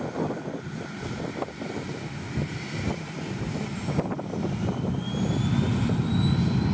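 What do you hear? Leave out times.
Twin Pratt & Whitney Canada PW530A turbofans of a Cessna Citation Bravo running at taxi power: a steady high turbine whine over a broad jet rumble.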